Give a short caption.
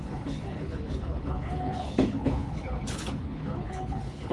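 Electric commuter train pulling away and accelerating.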